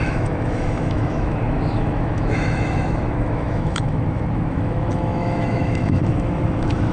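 Steady low rumble with a faint hum, the background noise of a boat on open water, and a single sharp click about three and a half seconds in.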